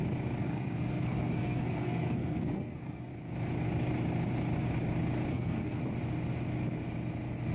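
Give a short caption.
Bruce SGV-400 vibratory pile hammer driving a steel sheet pile, a loud steady mechanical drone together with the engine of its hydraulic power pack.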